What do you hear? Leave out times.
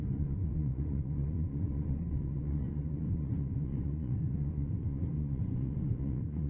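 Steady engine and airflow noise of a Ryanair Boeing 737 jet on its landing approach, heard inside the cabin at a window seat beside the engine.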